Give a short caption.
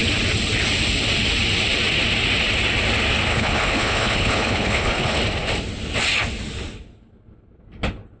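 Handheld laser cutting head hissing steadily as its gas jet and beam cut through a roughly 3 mm metal plate, throwing sparks.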